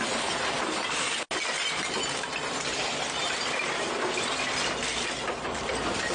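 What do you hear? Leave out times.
Glass beer bottles clinking and clattering continuously as heaps of spilled bottles are picked up and stacked into plastic crates.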